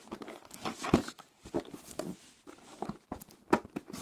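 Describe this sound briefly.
Cardboard shipping box being opened and handled by hand: irregular tearing and crinkling of the packaging, with a few sharp knocks as the box is moved.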